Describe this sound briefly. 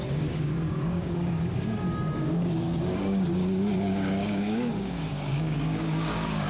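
Engines of several off-road race cars running around a dirt circuit, overlapping, their pitch rising and falling as they accelerate and lift off.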